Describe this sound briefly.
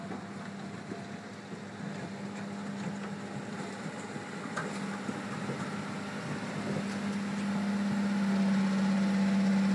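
Caterpillar 950F wheel loader's diesel engine working under load while it pushes and lifts earth.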